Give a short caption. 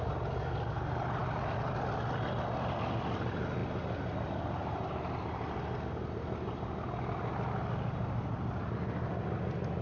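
Diesel locomotive engine running steadily.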